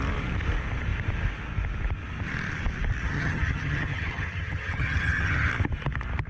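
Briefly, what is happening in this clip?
Motocross bike engine revving up and down as the rider works the throttle, heard from a bike- or helmet-mounted action camera under heavy wind buffeting.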